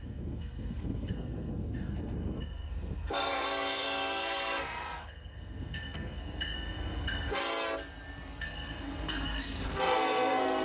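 Diesel locomotives of a loaded BNSF coal train approaching and passing close by, their engines giving a steady low rumble. The multi-note air horn sounds three times: a long blast, a short one, then another long one that cuts off near the end as the locomotives go by.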